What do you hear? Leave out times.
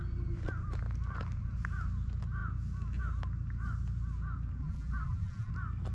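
A bird calling in a quick series of about ten short, arched notes, evenly spaced, over a steady low rumble.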